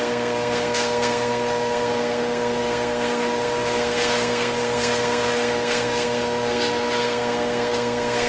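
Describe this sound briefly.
A faint steady hum made of several steady tones, with occasional faint, brief scuffs and taps scattered through it.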